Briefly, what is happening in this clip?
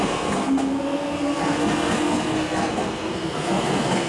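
A Keio 1000 series electric train pulling away from a station platform, its traction motors whining in two tones that climb slowly in pitch as it gathers speed. The wheels click over the rail joints now and then.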